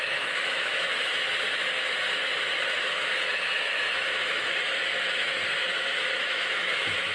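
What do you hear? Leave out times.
Vitamer 500 ml portable blender running steadily as it blends a mango shake.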